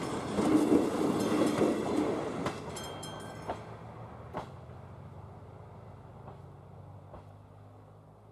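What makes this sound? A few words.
crossing bell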